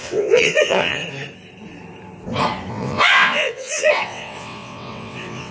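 Dog barking and yipping in short, pitch-arching calls during play: a few quick barks about half a second in, then louder barks around three and a half seconds in.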